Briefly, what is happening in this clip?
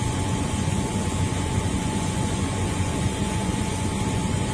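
Steady mechanical drone, heaviest in the low end, with a thin constant whine running over it.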